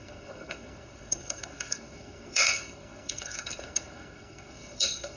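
A spatula scraping thick batter out of a glass mixing bowl into a metal loaf tin: faint scrapes and clicks, with two sharp knocks of bowl or utensil on the dish, about two seconds in and again near the end.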